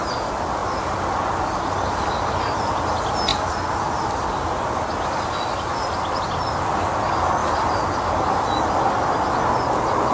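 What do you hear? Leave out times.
Small birds chirping and twittering in short, scattered high calls over a steady outdoor background hum.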